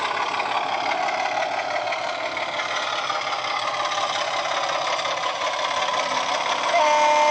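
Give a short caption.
DCC sound decoder playing a BR Class 25 diesel sound file through a small passive radiator speaker in an OO-gauge model.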